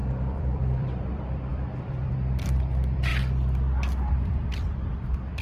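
Steady low hum and rumble of outdoor background noise, easing off in the last seconds, with a few faint clicks.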